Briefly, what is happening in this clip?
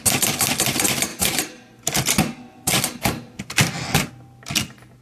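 Olivetti Lettera 32 manual portable typewriter being typed on.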